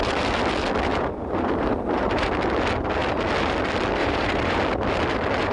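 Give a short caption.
Steady wind rushing over the microphone of a phone carried on a moving vehicle, with road and engine noise underneath.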